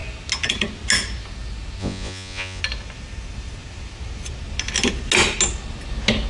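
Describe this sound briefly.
Irregular metal clicks and clinks from a scooter's CVT drive pulley and its centre nut being handled: the pulley is seated on the shaft, the nut is threaded on by hand and a socket is set over it.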